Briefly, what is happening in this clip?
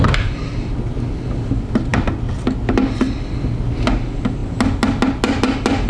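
Kitchen utensil knocking and scraping against bowls as cheese dip is dished out: scattered clicks and knocks.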